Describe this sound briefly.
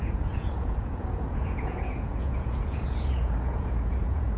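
Birds chirping in short scattered calls over a steady low rumble.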